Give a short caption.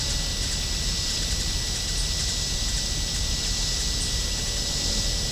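Steady outdoor ambience.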